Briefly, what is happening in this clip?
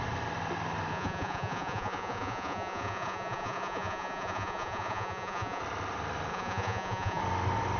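Dacia Duster's engine running at low speed on a rough, muddy green lane.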